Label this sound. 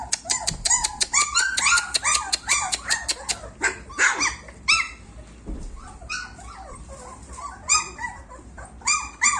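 puppy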